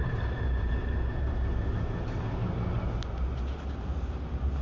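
A heavy engine running with a steady low rumble, over a steady high whine that stops with a click about three seconds in.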